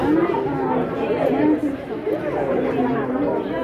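Indistinct chatter of several people talking at once, close by.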